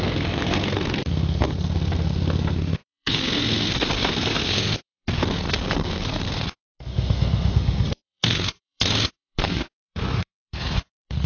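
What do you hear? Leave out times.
Motorcycle engine running with wind rushing over the microphone while riding, a loud, steady rumble and rush.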